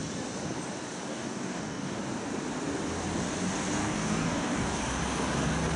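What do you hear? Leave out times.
Steady city street traffic noise, with cars and trams running along the road.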